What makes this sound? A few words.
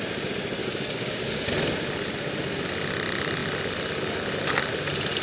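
go-kart engine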